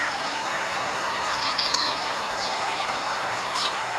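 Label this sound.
silverbill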